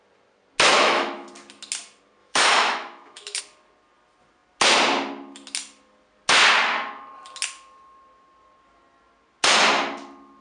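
Five shots from a .45 Colt revolver firing primer-powered wax bullets, spaced unevenly over about nine seconds. Each sharp report is followed within a second by one or two fainter short cracks.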